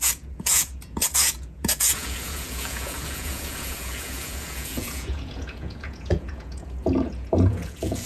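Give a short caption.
Raw potato being grated on a plastic julienne slicer into a bowl.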